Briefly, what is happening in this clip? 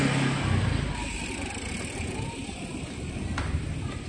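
Small motor scooter riding past close by at low speed.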